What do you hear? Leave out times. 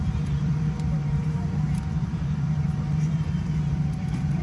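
Cabin noise inside a Boeing 787-10 airliner taxiing: a steady low drone from the idling engines and cabin air, with a few faint steady whining tones above it. Faint voices are heard a few times.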